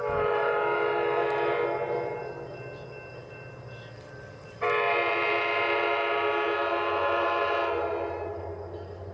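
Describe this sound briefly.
Nathan K5LA five-chime horn on a MARC commuter cab car sounding three blasts for a grade crossing.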